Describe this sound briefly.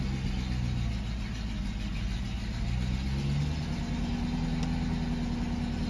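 Mercedes 450 SL 4.5-litre V8 engine cold-started: a brief crank.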